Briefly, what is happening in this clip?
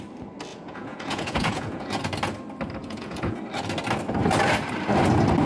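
Coins going into a Bandai Gashapon capsule-toy vending machine.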